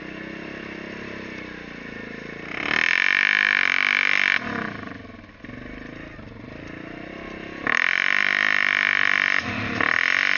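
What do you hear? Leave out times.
Yamaha Grizzly 700 ATV's single-cylinder engine being ridden hard, its pitch rising and falling with the throttle. There are three loud surges.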